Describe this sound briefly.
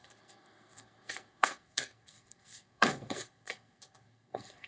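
A tarot deck being hand-shuffled.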